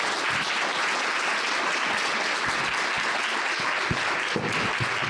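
Audience applauding, a steady, even clapping throughout.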